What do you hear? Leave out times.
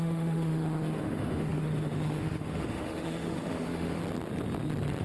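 Hexacopter's electric motors and propellers whirring close to the onboard camera, with a constant rushing noise.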